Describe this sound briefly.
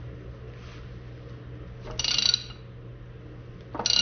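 Impact wrench with a 2-3/4-inch impact socket hammering on the large countershaft nut of an IH 1066 transmission.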